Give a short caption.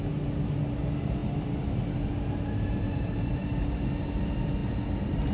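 Jet airliner engines heard from inside the passenger cabin on the ground, a steady rumble and hum.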